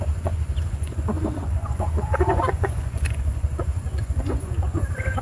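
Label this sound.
duckling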